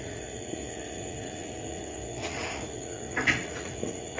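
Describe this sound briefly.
A low steady hum, with a few soft knocks and brushing sounds as a palm presses and smears besan dough across a granite countertop to stretch fafda.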